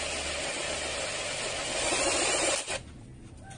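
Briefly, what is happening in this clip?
Kamolee 10 mm brushless cordless drill, its standard factory-wound motor under load, drilling a 10 mm hole into a steel block.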